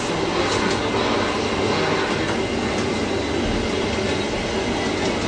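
G-scale model railcar pulling a coach along the layout's track: a steady running noise of the wheels on the rails.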